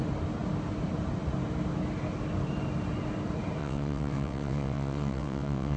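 Queensland Rail IMU electric multiple unit running between stations, heard from inside the carriage: a steady rumble of running noise with a constant hum through it.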